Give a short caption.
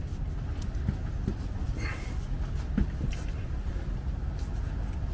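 Steady low background hum with a few faint, light knocks of a driveshaft being gripped and moved by hand beside the transfer case.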